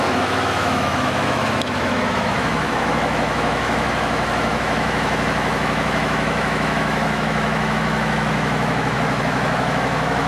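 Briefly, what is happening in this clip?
2022 Harley-Davidson Fat Bob 114's Milwaukee-Eight 114 V-twin.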